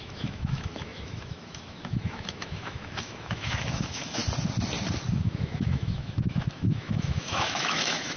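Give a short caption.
Wire-mesh fencing and dry brush being handled by hand.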